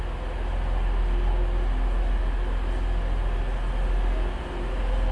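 Class 185 diesel multiple unit running slowly into a station platform: a steady low rumble from its diesel engines and wheels, with a faint hum over it.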